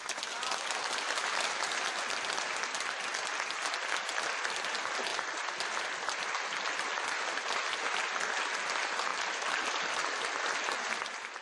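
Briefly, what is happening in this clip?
Audience applauding.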